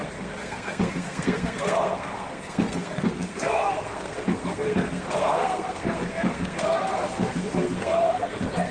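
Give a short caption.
Voices calling and shouting across an open football pitch, repeated short calls with no clear words, over a steady outdoor background noise.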